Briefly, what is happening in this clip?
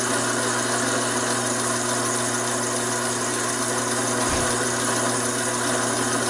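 Taig micro lathe running steadily with a spring-mounted parting blade cutting deep into a 7/8-inch 1018 mild steel bar: a constant motor hum under the cutting noise.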